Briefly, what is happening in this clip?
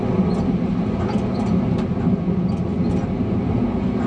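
Czech Railways class 854 diesel railcar running at speed, heard from the driver's cab: a steady diesel engine drone, with the wheels clicking irregularly over rail joints and points.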